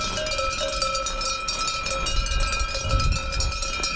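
Many sheep bells clanking and ringing together without pause, as a belled flock of sheep moves close by.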